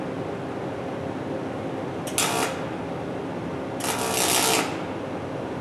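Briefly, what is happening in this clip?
Pulse-on-pulse MIG (GMAW) arc welding on thin aluminum, about a sixteenth of an inch thick.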